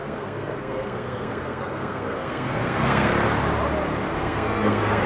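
Street traffic noise with motor vehicles running past. A motorcycle riding close gets louder from about two and a half seconds in.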